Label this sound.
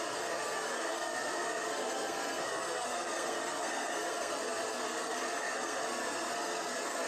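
hair dryer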